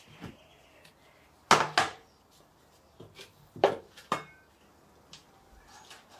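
Ceramic and plastic plant pots being handled and set down on a table during repotting: a handful of sharp knocks and clinks. The loudest come as a pair about one and a half seconds in and another pair about three and a half seconds in.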